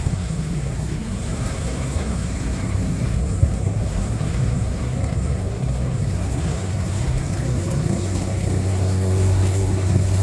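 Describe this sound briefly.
Engine of a small homemade wooden speedboat running at speed across choppy water.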